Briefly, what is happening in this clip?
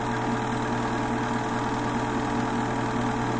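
Steady hum and whir of a Super 8 movie projector's motor running, even and unchanging, with a few constant tones.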